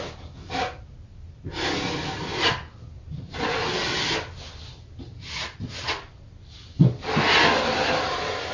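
A taping knife scraping along a plasterboard corner joint in a series of strokes, the longest near the end, pressing paper tape into wet plaster and pushing out the bubbles.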